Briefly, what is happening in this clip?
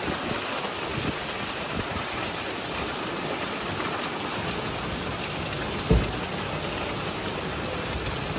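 Heavy rain falling steadily, an even hiss throughout, with a couple of brief sharp knocks.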